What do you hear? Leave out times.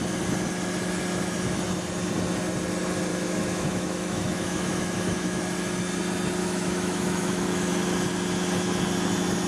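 ASAP Beaver SS ultralight aircraft's engine and propeller running steadily in flight, a continuous drone that holds one pitch throughout.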